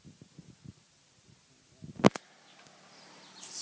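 Hens clucking softly in short, low bursts, then a single sharp knock about two seconds in. After it comes a rising swish of foliage brushing past.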